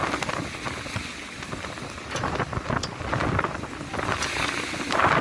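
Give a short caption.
Force 8–9 gale wind buffeting the microphone in irregular gusts, over a continuous rush of rough sea.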